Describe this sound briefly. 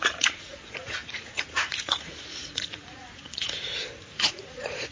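Close-miked eating sounds: a person chewing rice and chicken curry with wet mouth smacks and clicks and some crunching, irregular throughout.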